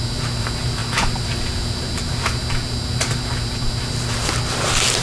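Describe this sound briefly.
Paper banknotes being counted out of a wallet.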